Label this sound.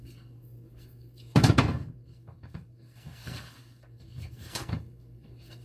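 plastic crate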